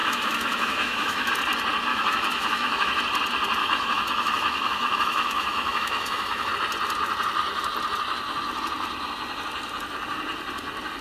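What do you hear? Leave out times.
Garden-railway model train hauled by Hf 110 C locomotive models, running along the track with a steady rattle of wheels and drive. It fades gradually as the train moves away.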